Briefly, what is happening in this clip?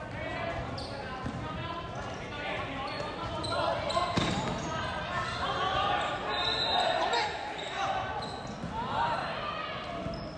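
Basketball game in a large, echoing indoor hall: a ball bouncing on the court, with players' voices calling out.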